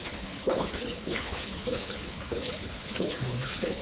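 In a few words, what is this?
ambience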